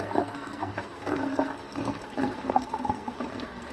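Liquid gurgling and sloshing inside a large plastic bottle held close, a continuous run of small irregular bubbling sounds.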